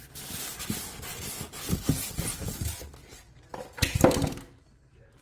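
Styrofoam packing insert and cardboard box being handled, scraping and rustling, with a few knocks; the loudest knocks come about four seconds in.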